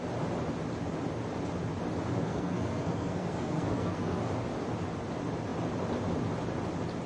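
Heavy rain falling: a steady, low rushing noise with no breaks.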